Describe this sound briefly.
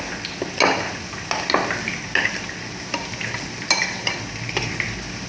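Water poured into a ceramic bowl of sauce.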